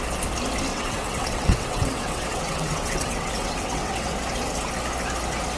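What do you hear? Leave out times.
Steady bubbling and trickling of water in a goldfish aquarium, from the stream of air bubbles breaking the surface, over a low hum.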